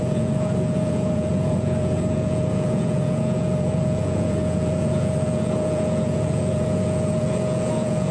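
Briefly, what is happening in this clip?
Steady low rumble of a ship under way, with a constant hum above it.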